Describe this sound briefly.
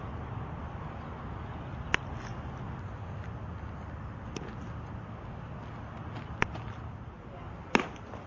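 Baseball bat striking pitched balls in batting practice.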